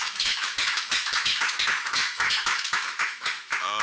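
Audience applauding, many hands clapping; the clapping stops near the end.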